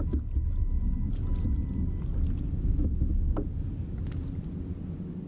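Wind rumbling on the microphone and water lapping against a kayak hull, with a few light clicks and knocks of gear on the boat. A faint steady whine stops about two seconds in.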